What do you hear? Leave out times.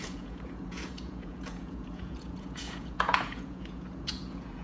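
Eating sounds from corn on the cob and peeled shrimp: chewing, wet mouth smacks and scattered small clicks.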